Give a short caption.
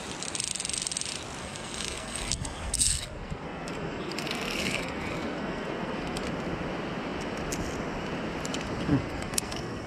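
Metal carabiners and clips clicking, rattling and scraping along a via ferrata's steel safety cable.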